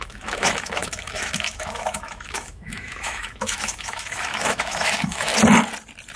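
Plastic bags crinkling and rustling irregularly as they are handled, with one louder knock a little before the end.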